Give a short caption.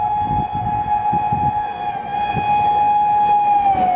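WAP7 electric locomotive's horn sounding one long unbroken blast as the express approaches at speed.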